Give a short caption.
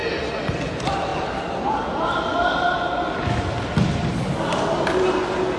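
Futsal ball being kicked and bouncing on a hard indoor court, a few sharp impacts that echo in a large hall, among shouts and talk from players and spectators.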